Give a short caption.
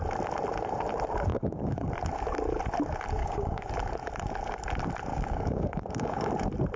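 Muffled underwater water noise picked up by a camera held below the surface: water churning and gurgling, with irregular low thuds.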